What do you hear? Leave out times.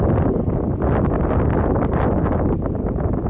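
Wind buffeting the microphone in loud, uneven gusts over the rushing water of a shallow river.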